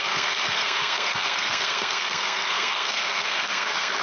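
Audience applauding: a steady, dense clapping of many hands.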